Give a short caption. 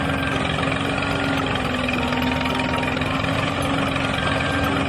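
Small electric motor and gearing of a DIY mini toy tractor running steadily with a constant hum as it pulls a disc harrow through sand.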